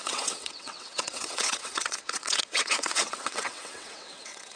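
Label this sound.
rustling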